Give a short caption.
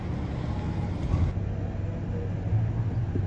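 City street ambience.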